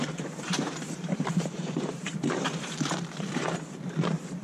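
Footsteps of a hiker walking along a wet, sandy trail, an irregular run of short steps and scuffs about two or three a second.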